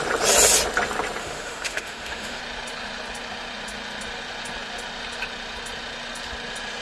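A brief loud noise about half a second in, then a steady machine-like hum with faint regular ticking.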